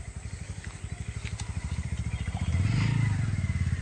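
A small engine running with a rapid low putter, growing louder to a peak about three seconds in and then easing off again.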